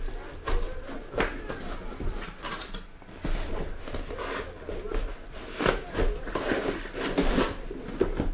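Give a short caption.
Cardboard inner case of trading-card hobby boxes being cut open and unpacked: irregular scraping, rustling and tearing of cardboard, broken by sharp clicks and knocks.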